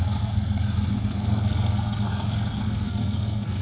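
Diesel freight train passing: a steady low locomotive engine drone over continuous wheel-on-rail noise.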